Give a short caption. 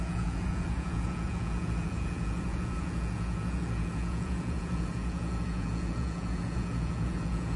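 2014 Payne PH13 2.5-ton heat pump outdoor unit running in heating mode: a steady low hum from the compressor and condenser fan, with a few steady higher tones.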